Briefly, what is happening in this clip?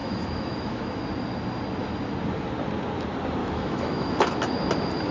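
Passenger train running along the track, heard from inside a Skyline dome car: a steady rumble of wheels and car body.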